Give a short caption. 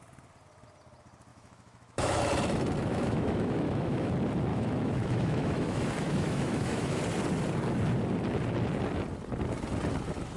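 Kawasaki KLR650's single-cylinder engine running while riding a dirt track, mixed with heavy wind rush on the camera.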